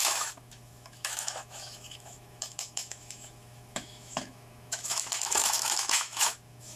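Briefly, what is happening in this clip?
Clear plastic blister packaging crinkling and crackling as small plastic toy pieces are worked out of their moulded tray, in four spells with small plastic clicks, quiet in between.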